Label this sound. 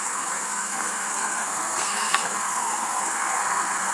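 insects, traffic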